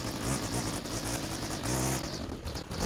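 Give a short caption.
Small gas engines of lawn equipment running and changing speed, in several short segments with abrupt cuts between them.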